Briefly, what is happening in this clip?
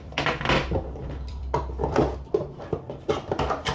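Hands unboxing a trading-card box: cardboard sliding and rubbing, and the inner case knocked and set down, as scattered clicks, taps and short scrapes at an uneven pace.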